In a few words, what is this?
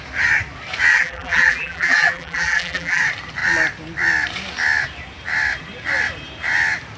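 crow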